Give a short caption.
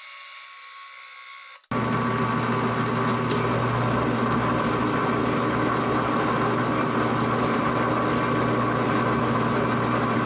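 Metal lathe running under power feed, its motor and geartrain giving a steady whining hum while a threading insert takes a light single-point threading pass.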